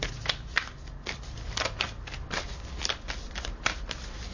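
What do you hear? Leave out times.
A deck of tarot cards being shuffled by hand: many quick, irregular clicks and slides of card on card.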